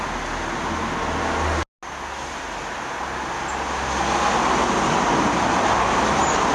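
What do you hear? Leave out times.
Road traffic passing: cars swell and fade one after another over a low rumble.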